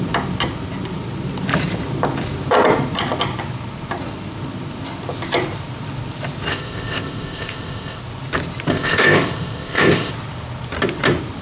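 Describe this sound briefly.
Screwdriver turning a ground screw in a steel electrical box, with scattered metallic clicks and taps of tool and wire against the box.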